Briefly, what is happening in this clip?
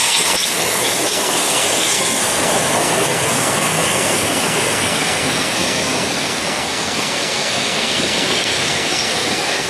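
Steam locomotive LMS Jubilee 45596 Bahamas, a three-cylinder 4-6-0, running past with its train.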